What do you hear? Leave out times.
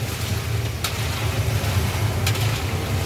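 Batagor balls deep-frying in oil in a steel wok while a perforated metal skimmer stirs and tosses them.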